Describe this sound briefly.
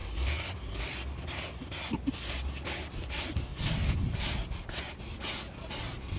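Two people blowing hard by mouth into the valves of inflatable sleeping pads.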